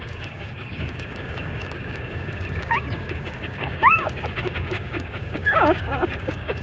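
Month-old nursing puppies whimpering and squeaking: short, high squeals that rise and fall in pitch, a faint one about three seconds in, a louder one a second later, then a quick cluster of squeaks around six seconds.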